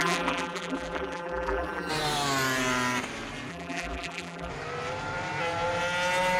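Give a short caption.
MotoGP racing motorcycles running at high revs past the track, several passes, the engine note falling as each goes by.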